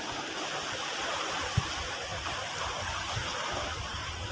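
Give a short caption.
Shallow sea waves washing in over rocks, a steady rushing hiss of water and foam.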